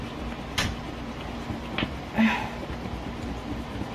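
Coin scratching a scratch-off spot on a small paper card: a few short, sharp clicks and scrapes, spaced out.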